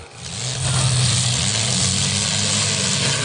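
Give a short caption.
Demolition derby cars' engines running in the mud arena.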